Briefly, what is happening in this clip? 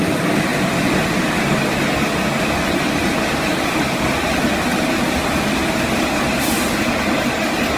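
Remote-control planetary concrete floor grinder running steadily, its electric motor driving the diamond grinding heads over the concrete: a loud, even machine drone with several held tones over a grinding hiss.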